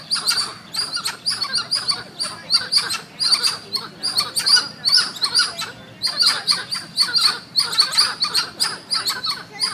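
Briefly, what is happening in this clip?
Recorded chirping animal calls.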